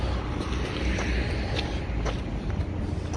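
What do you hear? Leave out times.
City street ambience heard while walking: a steady low rumble of traffic, with scattered light clicks.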